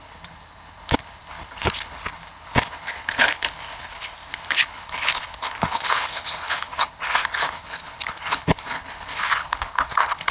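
Paper pages of a children's novelty book with die-cut holes and flaps being turned and handled: soft, irregular rustling and crinkling with small clicks and taps. It starts about two seconds in and grows busier and louder towards the end.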